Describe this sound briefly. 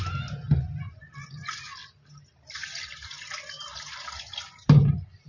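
Kitchen tap water pouring into a plastic bowl of raw mutton in a stainless steel sink as the meat is rinsed.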